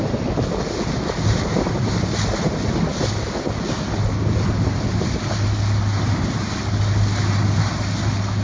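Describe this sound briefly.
Wind buffeting the microphone over the wash of choppy sea water, heard from a boat on open water.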